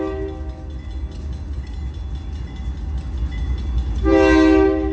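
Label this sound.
train horn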